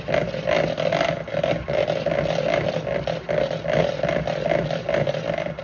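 Electric hand mixer running at a steady speed, creaming butter and cream cheese, with the beaters knocking irregularly against the bowl. It starts up a moment after the beginning after a short pause.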